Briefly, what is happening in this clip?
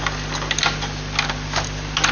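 A handful of faint, scattered plastic clicks and taps from the piano-key transport buttons of a Bang & Olufsen BeoCord 1100 cassette deck being pressed and handled. The button assembly is still hitting against the deck's front as the keys go down.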